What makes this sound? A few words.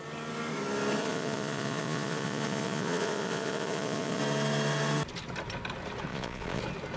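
golf cart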